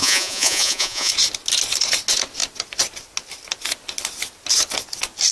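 Sheet of origami paper rustling and crinkling in the fingers as it is folded back and creased, a string of small irregular crackles.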